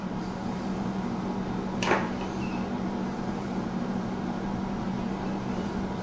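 Steady hum of a bathroom ventilation fan over a faint hiss, with a brief swish about two seconds in.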